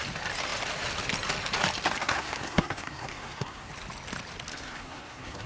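Front of an advancing blocky lava flow: cooling crust cracking, with loose blocks clinking, rattling and tumbling over one another. The crackling thickens and gets louder about one and a half seconds in, then eases.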